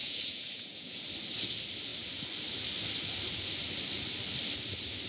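Sea surf washing over a rocky shore: a steady hiss of water.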